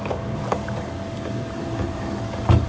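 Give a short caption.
O gauge model tank locomotive running under DC control: its small electric motor gives a steady whine, and its wheels click and clack irregularly over rail joints and points.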